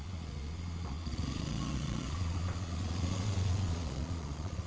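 Motorcycle engine running while riding, with wind and road noise. It grows louder past the middle and eases off near the end.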